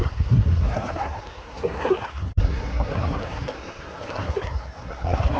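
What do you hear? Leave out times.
Bare feet wading through ankle-deep seawater.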